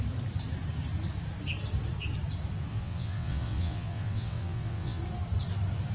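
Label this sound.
bird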